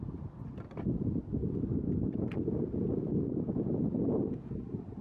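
Wind buffeting the microphone: a rough, low rumble that swells about half a second in and eases off near the end.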